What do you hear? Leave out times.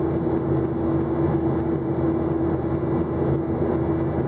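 Steady cabin noise inside a jet airliner in flight: an even rushing drone of engines and airflow with a constant low hum.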